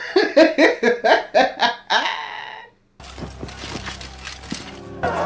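Hearty human laughter, a quick run of ha-ha pulses lasting about three seconds, then it cuts off. After a brief gap comes fainter background sound from the TV episode, with a few clicks.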